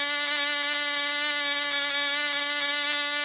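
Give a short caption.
Cox Teedee .049 glow engine running flat out at about 19,500 rpm, swinging a 5x3 APC propeller.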